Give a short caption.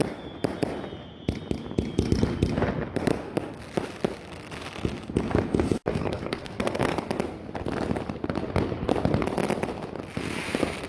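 Fireworks going off all around in a dense, unbroken barrage of bangs and crackling, many launches overlapping with no let-up.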